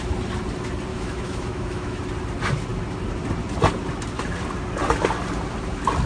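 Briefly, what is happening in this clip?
A husky splashing and thrashing about in a plastic tub of water, with sharp knocks.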